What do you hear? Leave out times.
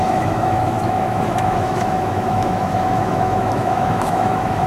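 Distant Ohmi Railway electric train running toward the camera, a steady low rumble.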